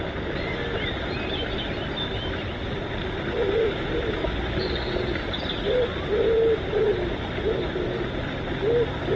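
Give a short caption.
A pigeon cooing.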